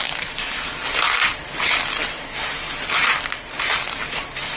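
A few faint, short rustling noises at irregular intervals as a pedal resistance trainer's elastic tubes and foam handles are pulled back and forth.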